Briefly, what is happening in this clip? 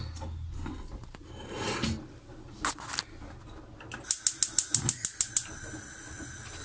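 Pressure cooker knocked and scraped on the metal grate of a gas hob.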